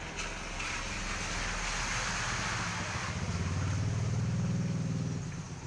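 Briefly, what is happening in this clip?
Outdoor background through an open shopfront.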